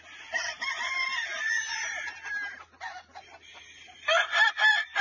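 Gamecock roosters crowing: a long crow starts about half a second in, and a much louder, close crow comes about four seconds in.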